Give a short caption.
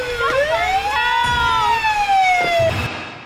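Police siren wailing.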